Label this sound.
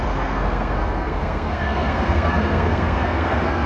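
train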